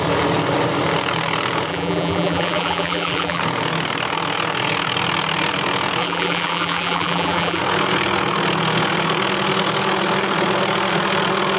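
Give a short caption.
Hughes 500 helicopter's turbine engine and rotor running steadily under load as it pulls hard line.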